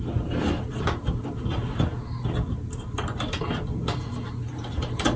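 Paperboard jigsaw puzzle pieces being handled on a tabletop: a scatter of faint, irregular little clicks and taps as pieces are slid and pressed together, with one sharper click about five seconds in.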